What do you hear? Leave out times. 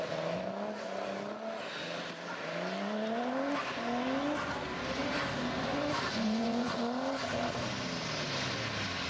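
Nissan Skyline engine revving hard through repeated drifts.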